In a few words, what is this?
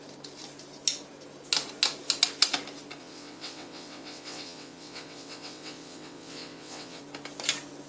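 cradle frame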